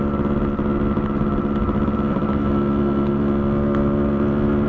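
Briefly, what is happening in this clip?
Yamaha RX100's two-stroke single-cylinder engine, fitted with a custom expansion-chamber exhaust, pulling on the move. Its pitch climbs steadily.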